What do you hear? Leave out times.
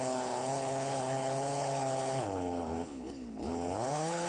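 Stihl MS170 two-stroke chainsaw fitted with a big-bore kit, running at steady high revs unloaded.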